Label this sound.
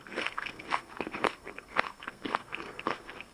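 chewing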